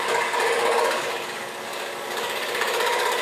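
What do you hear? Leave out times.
WEN 3921 16-inch scroll saw running, its blade reciprocating and cutting through a thin wood panel fed by hand.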